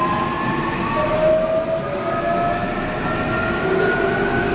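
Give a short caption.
Seoul Subway Line 8 electric train heard from inside the passenger car while accelerating.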